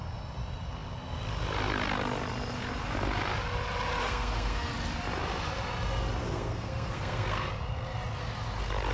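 SAB Kraken 580 electric RC helicopter flying at a low 1500 RPM head speed: a steady rotor and motor whine that sweeps up and down in pitch several times as it passes back and forth.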